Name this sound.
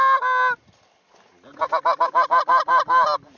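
goose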